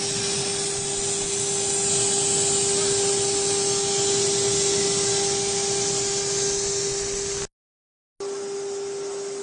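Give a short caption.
CNC router spindle running and cutting, a steady whine over a broad hiss of cutting and coolant spray.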